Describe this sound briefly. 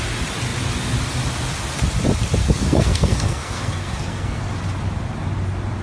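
Road traffic: a motor vehicle's engine running steadily close by.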